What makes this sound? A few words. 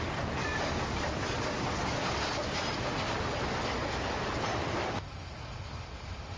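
steam train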